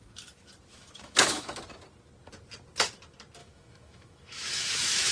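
Two sharp plastic clacks, then a die-cast toy car rolling fast down orange plastic track, a rushing hiss that builds over the last second.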